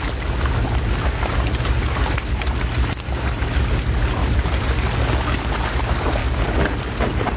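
Many fish thrashing and splashing in shallow water inside a seine net as they are grabbed by hand and thrown into baskets, a dense continuous splashing and spattering. A steady low rumble runs underneath.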